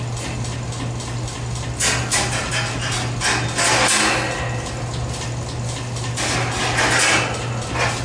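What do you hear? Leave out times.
Metal wire dog crate rattling and clinking several times in short bursts as its door is swung open and handled, over a steady low hum.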